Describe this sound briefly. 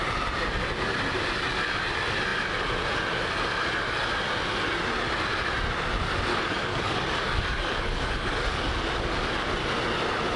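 Freight train wagons rolling past at speed close by, a steady loud noise of steel wheels running on the rails.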